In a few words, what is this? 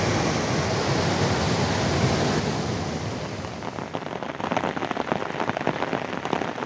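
waterfall, rain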